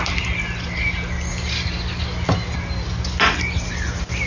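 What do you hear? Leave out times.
Metal ladle clinking against the pot and ceramic soup bowls while soup is served.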